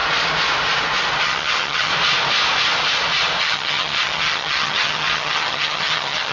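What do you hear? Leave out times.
Baldwin 4-6-2 light Pacific steam locomotive working under steam as it approaches, its exhaust chuffing in a quick, steady rhythm.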